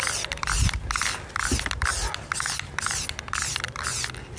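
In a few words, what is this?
spray paint can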